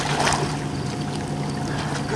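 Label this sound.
water splashing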